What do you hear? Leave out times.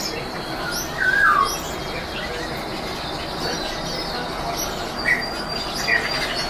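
Tame thrush giving scattered short chirps and a couple of quick falling calls, with light taps on the plate as it pecks at the food.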